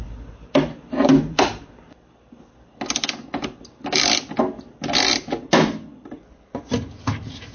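Ratchet and socket clicking and rasping in short strokes as heavy battery cable lugs are tightened onto an inverter's battery terminals, with knocks from handling the stiff cables.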